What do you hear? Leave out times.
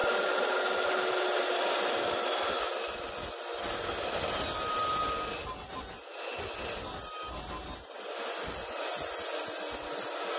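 Evolution S380CPS metal-cutting chop saw with a 15-inch low-RPM blade, running steadily at speed while the blade is fed slowly through 3-inch, 1/8-inch-wall tubing on a 45-degree cut.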